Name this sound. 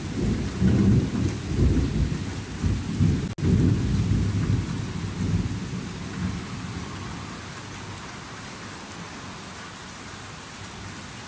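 thunder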